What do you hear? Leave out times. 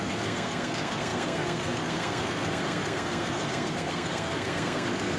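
Olive-oil mill machinery running: a steady mechanical din from the motors, conveyors and olive washer.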